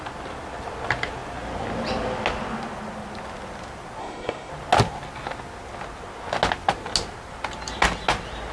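Plastic retaining clips of an HP 14-CF laptop's bottom cover snapping loose as the cover is pried off by hand: a scattered run of about nine sharp clicks, the loudest about four and a half seconds in and several close together in the last three seconds.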